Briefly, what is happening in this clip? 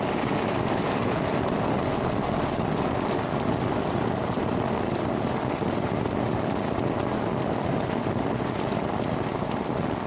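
Heavy rain pouring onto a paved street and roundabout, a loud steady hiss.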